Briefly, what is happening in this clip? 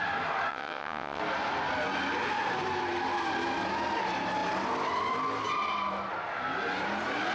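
Two drift cars sliding sideways in tandem: their engines rev up and down continually while the rear tyres squeal and skid under wheelspin.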